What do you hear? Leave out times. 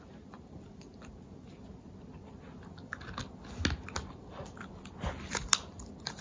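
Kooikerhondje puppy chewing and gnawing a hard chew treat.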